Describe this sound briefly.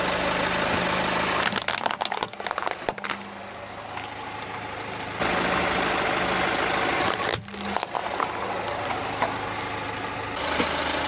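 A car's engine idling while its tyre rolls over small plastic toys and crushes them.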